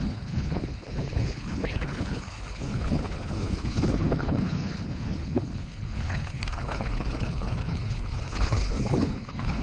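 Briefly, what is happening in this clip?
Wind buffeting a GoPro's microphone as a mountain bike rides fast over rocky dirt singletrack, with the tyres and frame rumbling and rattling in frequent small knocks.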